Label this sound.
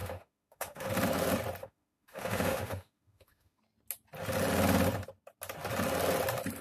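sewing machine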